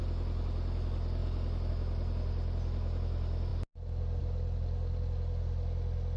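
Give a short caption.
Narrowboat diesel engine running steadily at cruising speed, a constant low rumble.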